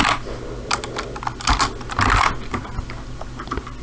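Typing on a computer keyboard: scattered keystrokes, with a louder cluster of key presses about two seconds in.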